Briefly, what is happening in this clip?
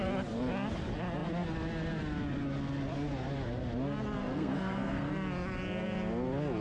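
Motocross dirt bike engine revving up and down hard, its pitch climbing and falling repeatedly as the rider works the throttle and shifts gears, heard close up from an on-board camera.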